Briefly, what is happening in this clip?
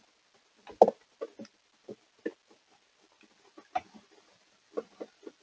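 Two young cats play-fighting inside a shelter box: irregular soft thumps and scuffles of paws and bodies against the box's floor and walls.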